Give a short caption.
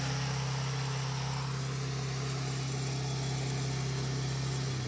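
Gas engine of a radio-controlled Poulan lawnmower running steadily.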